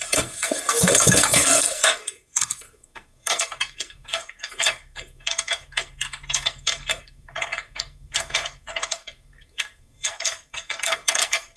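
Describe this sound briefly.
Scattered clicks, taps and light rattles of hand tools and metal parts being handled on a small petrol generator.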